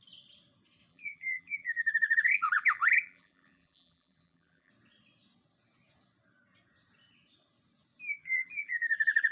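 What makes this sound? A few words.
songbird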